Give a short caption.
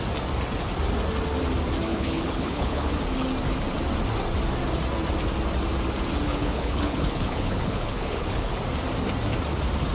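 Recorded rain sound playing steadily as an even hiss with no breaks, the usual masking track of a subliminal. Faint short low tones flicker beneath it.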